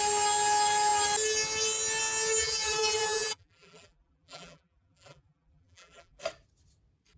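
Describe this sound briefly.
Handheld rotary tool with a sanding drum running at a steady high whine as it sands the 3D-printed plastic body.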